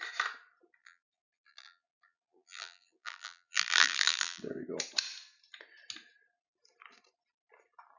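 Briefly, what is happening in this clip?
Metal parts of a Sig Sauer MCX Spear LT carbine clicking, sliding and clacking as the lubed bolt carrier and recoil assembly are worked into the receiver: irregular sharp clicks and short scraping rattles.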